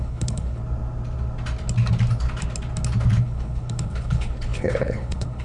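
Irregular clicks and taps from a computer keyboard and mouse, over a faint steady hum.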